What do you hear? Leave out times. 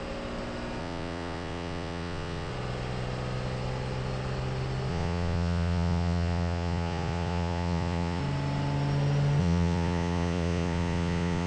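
Turbocharged 12-valve Cummins diesel pulling under full load on a chassis dyno in third gear.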